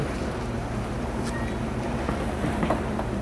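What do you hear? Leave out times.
Offshore go-fast powerboat's engines running at speed, a steady low drone over the rush of water.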